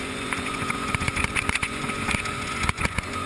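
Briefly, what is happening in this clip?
Go-kart engine running under the driver, its pitch rising and falling again and again as the kart accelerates and lifts off through the corners.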